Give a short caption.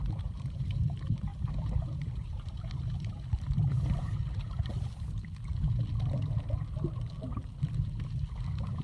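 Water sound picked up by a camera held underwater while snorkelling.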